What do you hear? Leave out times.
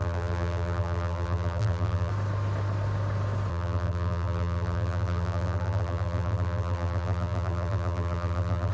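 Small crawler dozer's diesel engine running steadily at a constant speed with a loud, even low hum, heard up close from the operator's seat as the machine moves through snow.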